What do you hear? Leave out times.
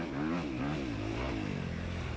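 2022 Honda CRF250RX's 250cc single-cylinder four-stroke engine revving up and down over and over as the bike accelerates and backs off on a dirt track.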